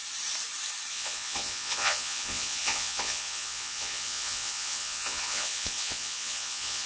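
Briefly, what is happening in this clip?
Chopped onion sizzling steadily in hot oil in a frying pan, with a metal spoon scraping and knocking against the pan now and then as it is stirred.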